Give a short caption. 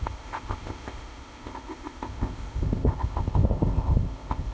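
A hen clucking.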